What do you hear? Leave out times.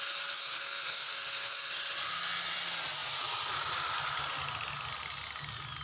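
Electric angle grinder switched on and running steadily with a high whine while its disc grinds a piece of yellow PVC pipe.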